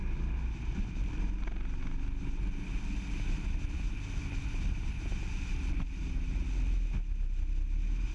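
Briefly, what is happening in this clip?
Engine of the vehicle carrying the camera running steadily at road speed, under heavy wind rumble on the microphone, with a steady high whine over it.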